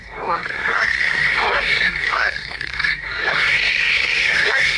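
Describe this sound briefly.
A chorus of male water frogs calling, overlapping runs of rapid pulsing croaks with only brief lulls. Each male calls by blowing up the paired vocal sacs at the corners of its mouth, advertising to females in the spring breeding season.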